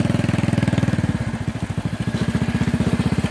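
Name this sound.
motorcycle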